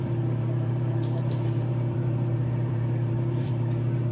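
Steady low electrical hum with a fainter higher tone above it, as from a fan or other appliance running in a small room, with a few faint rustles of handling.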